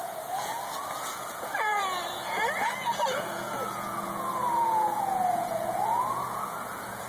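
An emergency vehicle siren wailing, its pitch sliding slowly up and down in sweeps of about three seconds each. A couple of short high-pitched calls break in around one and a half and two and a half seconds in.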